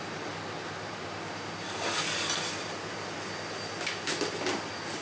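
Light clatter of a plate and utensils being handled over a steady kitchen background hiss: a brief scraping rustle about two seconds in, then a quick run of small knocks and clicks about four seconds in.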